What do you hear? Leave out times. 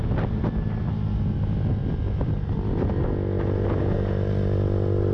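Lexmoto Viper 125 motorcycle engine running at a steady cruise. Its note shifts in pitch a few times as the revs change, with wind rushing over the microphone.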